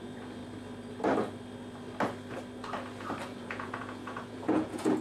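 Small glasses knocked down onto a tabletop after a shot, with a few light clicks and taps in between. One sharp knock about a second in is the loudest, and two more come close together near the end.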